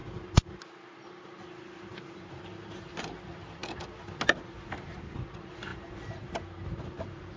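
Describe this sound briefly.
Metal hand tools, a socket and extension, clinking and knocking against parts in a car engine bay: scattered sharp clicks.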